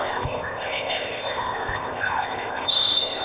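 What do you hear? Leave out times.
A volleyball bounced on a hardwood court before a serve.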